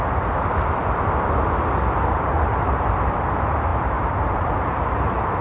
Contención Island Day 20 outer southwest - Walking to the sounds of Contención Island Day 20 Sunday January 24th
The Drive Moor Place Woodlands Oaklands Avenue Oaklands Grandstand Road Town Moor High Street Moor Crescent The Drive
A mix of ash hawthorn and oak
A robin moves through
the dense branches of the hawthorns
A tit calls one carrion crow
Bright sunshine bounces off frosted grass.
A plane takes off
four miles away and clearly audible
Walkers climb the hill
up and more circumspectly down